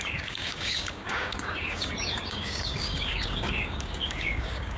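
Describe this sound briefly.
Birds chirping repeatedly in the background, over short clicks and smacks of eating by hand: fingers mixing rice on plates and chewing.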